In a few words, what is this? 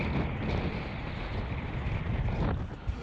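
wind noise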